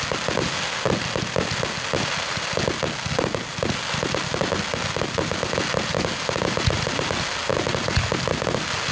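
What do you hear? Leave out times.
Fireworks display.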